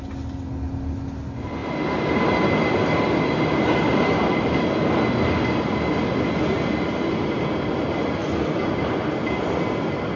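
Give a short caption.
Tateyama Cable Car, a funicular, running up its track into the station.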